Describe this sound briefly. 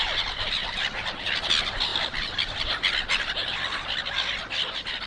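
A large feeding flock of gulls calling all at once: a dense, continuous mass of overlapping squealing calls.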